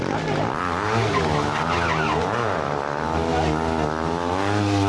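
Stunt motorcycle engine revving up and down again and again, its pitch rising and falling in quick waves over a steady low drone.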